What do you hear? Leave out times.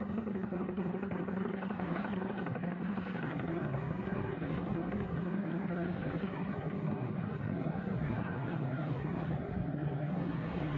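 Boeing CH-47 Chinook tandem-rotor helicopter flying low on approach to land, its twin rotors and engines giving a loud, steady beating drone.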